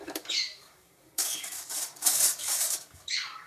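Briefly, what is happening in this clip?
Rustling, crackling handling sounds of a plastic oil bottle being picked up and its screw cap twisted off, in several short bursts.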